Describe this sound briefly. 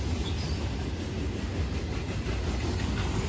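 Steel-wheeled open hopper cars of a Florida East Coast Railway rock train rolling past close by: a steady, loud rumble of wheels on the rails.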